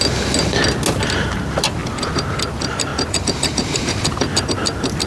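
Caravan jockey wheel being wound up by its handle: a couple of sharper clicks in the first two seconds, then a steady run of light ticks, about five a second, as the wheel lifts.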